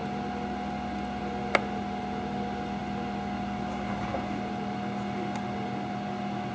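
A steady hum carrying a couple of faint constant tones, with one sharp click about one and a half seconds in.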